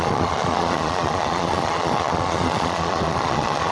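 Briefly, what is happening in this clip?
An Indian passenger express hauled by a WAP-4 electric locomotive passes close by at speed.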